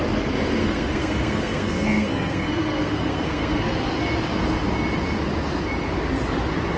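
Steady city noise of road traffic and an elevated rail station, an even continuous rumble with no distinct events.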